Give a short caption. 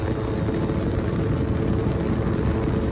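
Ultralight trike's engine and propeller running steadily in flight, with wind rushing over the microphone.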